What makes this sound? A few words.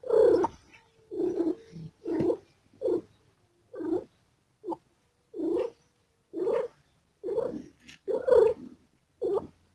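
cat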